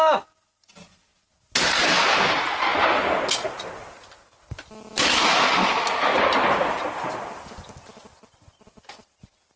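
A short shouted call for the clay, then two shotgun shots about three and a half seconds apart from an over-under shotgun. Each shot rings out under the roof of the shooting stand and fades over a few seconds.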